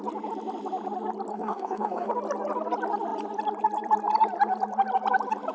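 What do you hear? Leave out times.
Layered wordless vocals: several held voice tones that slide slowly up and down in pitch and flutter rapidly, giving a bubbling, water-like texture.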